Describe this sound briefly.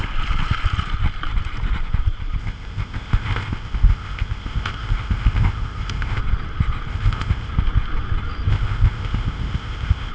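Mountain bike ridden over a dirt trail: a continuous rumble of wind buffeting the microphone and tyres running over the ground, with frequent small knocks and rattles from bumps.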